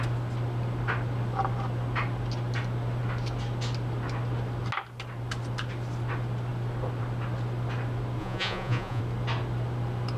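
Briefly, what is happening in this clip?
Small, irregular clicks and ticks as a pick and the drag washers are worked out of the rear drag of a spinning reel.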